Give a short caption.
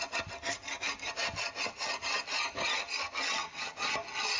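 Metal scraper scraping old gasket off the flange of a metal engine cover plate in quick repeated strokes.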